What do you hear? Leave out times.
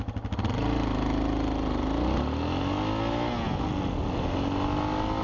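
Yamaha XT600 single-cylinder four-stroke engine accelerating hard through the gears, heard from on the bike with wind rush; the revs climb and fall back at each gear change.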